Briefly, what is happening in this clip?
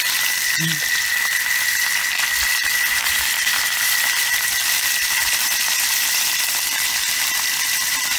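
Fish frying in oil in an aluminium frying pan over a wood fire: a steady sizzle with fine crackling.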